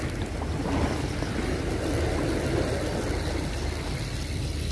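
Steady wind rumble on the microphone with gentle shallow seawater.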